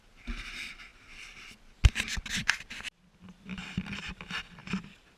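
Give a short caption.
Camera handling noise.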